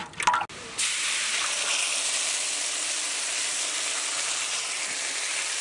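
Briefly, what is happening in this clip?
Milky liquid sizzling and spluttering in hot oil in a large iron kadai, stirred with a long metal ladle.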